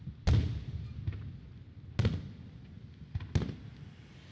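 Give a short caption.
Aerial fireworks shells bursting.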